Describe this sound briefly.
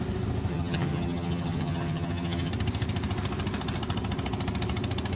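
An engine idling steadily with a rapid, even knock, low and unchanging throughout.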